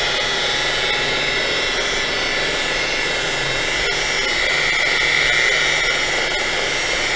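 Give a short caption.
Handheld electric angle grinder with a polishing pad running steadily with a high whine while buffing an aluminum pontoon tube.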